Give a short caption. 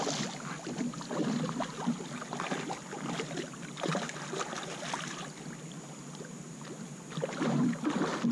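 Scattered knocks and taps on a Hobie kayak's plastic hull and fishing gear as an angler fights a redfish on rod and reel.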